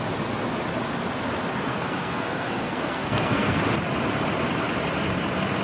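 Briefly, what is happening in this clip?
Steady city street traffic noise, the hum of passing vehicles.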